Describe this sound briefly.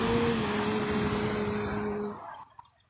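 Surf washing up onto a sand beach, heard as a steady rush with wind on the microphone.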